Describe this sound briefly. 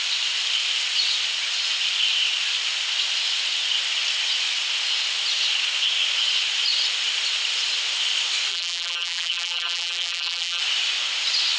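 Steady high-pitched hiss of a cicada chorus.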